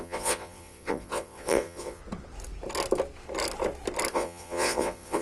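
Socket ratchet clicking in short runs while loosening the strut-mount nuts on the strut tower, with one sharper click about one and a half seconds in.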